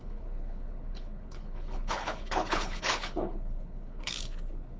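A run of short clicks and light taps as a snap-off utility knife is picked up and handled beside a metal ruler on foam board, with a brief scrape near the end.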